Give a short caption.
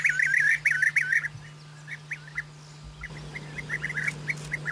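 European bee-eaters calling.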